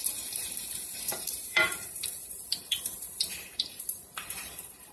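Hot cooking oil crackling and popping faintly in a frying pan, its burner just switched off. About two seconds in, one sharp metal clink of the slotted skimmer spoon against the pan.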